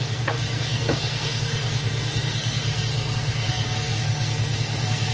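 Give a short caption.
Steady low machine hum with an even hiss throughout.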